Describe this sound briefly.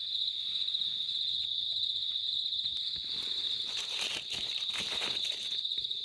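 A steady, high-pitched chorus of forest insects, crickets or cicadas, with scattered crunches, rustles and twig snaps from feet and hands in dry leaf litter.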